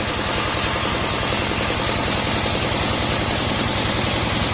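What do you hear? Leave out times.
Bandsaw mill's engine running steadily with a fast, even pulse, not under cutting load.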